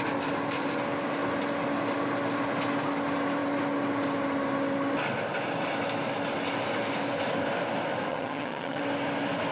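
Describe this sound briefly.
John Deere combine harvester running in a corn field.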